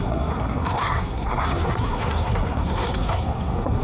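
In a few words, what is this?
fish splashing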